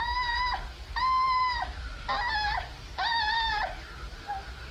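Newborn puppy whining: four high-pitched, drawn-out whines, each about half a second long and about a second apart, the third one wavering.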